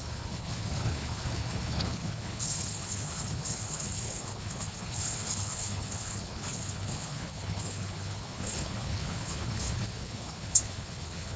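An insect's high, buzzing trill in broken bursts of varying length, starting about two and a half seconds in and dying away about nine and a half seconds in, over a steady low rumble. A couple of short, sharp high ticks sound near the start and near the end.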